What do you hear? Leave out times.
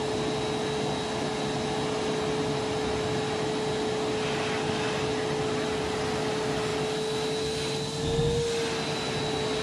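Canister vacuum cleaner running steadily with a constant motor whine.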